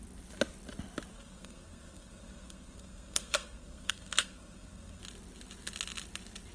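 Fingernails picking at a tape seal on a metal trading-card tin: a few scattered sharp clicks and taps, with a faint scratchy peel about five and a half seconds in, over a low steady room hum.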